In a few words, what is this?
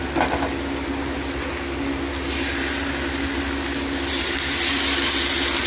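sizzling batter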